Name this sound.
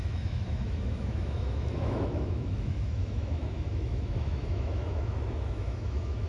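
jet engine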